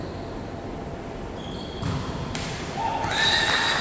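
Indoor volleyball play in a reverberant gym: a ball being struck and sneakers squeaking on the wooden court, busier and louder from about halfway through.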